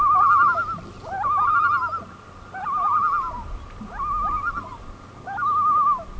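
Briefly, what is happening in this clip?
Common loon calling.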